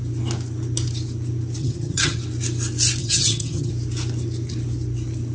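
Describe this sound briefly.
Hand screwdriver turning a receptacle's mounting screw into an electrical outlet box: faint, irregular metal clicks and scrapes.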